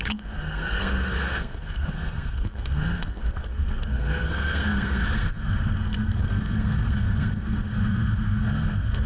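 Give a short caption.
Ski-Doo snowmobile engine running under way, its pitch rising and falling again and again as the throttle is worked.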